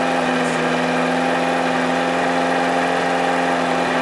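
Portable fire pump's petrol engine idling steadily on the attack base, its note even and unchanging.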